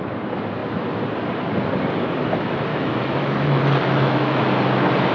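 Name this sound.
street traffic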